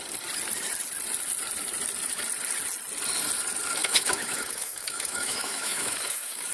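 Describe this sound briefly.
Spinning reel working against a hooked Spanish mackerel on a light jigging rod: a steady, fast, high metallic clicking of the drag giving line and the reel being cranked.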